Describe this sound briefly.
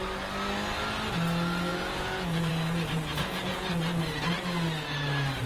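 Skoda Fabia R5 rally car's turbocharged 1.6-litre four-cylinder engine at full attack, heard from inside the cabin.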